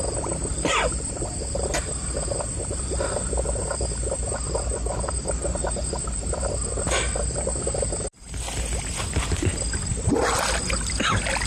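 Steady high-pitched insect trill, like crickets, over outdoor background noise with a few scattered knocks. After a sudden break about eight and a half seconds in, there is noisier splashing of water and handling, with sharp knocks about two seconds later.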